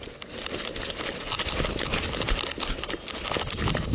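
Irregular clicks, rattles and rubbing from a GoPro fixed to a Labrador's collar as the dog moves over snow, with heavier low thuds near the end.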